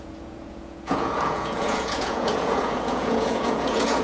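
Electric 1/8-scale RC buggy with a 5065 320kv brushless motor starting off suddenly about a second in: a loud mechanical whirr of motor and gear drivetrain under load, mixed with knocks and scraping as the buggy shoves into and climbs a pile of loose rubber tyres.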